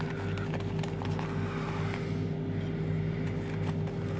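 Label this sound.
mechanical hum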